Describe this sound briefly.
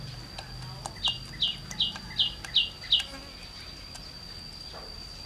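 A bird calling in quick runs of sharp, evenly spaced chirps, four to six at a time with short pauses between, over a thin steady high insect whine.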